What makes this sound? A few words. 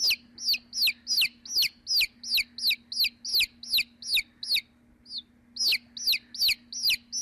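chick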